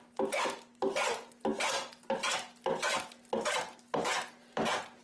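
Stanley No. 5 jack plane with a cambered iron, set up as a fore plane, taking quick heavy strokes across the grain of a board. There are nine short cuts, about one every two-thirds of a second, each starting sharply and fading as a thick chip comes away.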